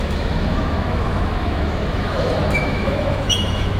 Ln., Sec., Guangfu Rd., East Dist., Hsinchu City - School classrooms
in the School classrooms, In the past was the old community building, Currently changed to school classrooms, traffic sound, Binaural recordings, Sony PCM D100+ Soundman OKM II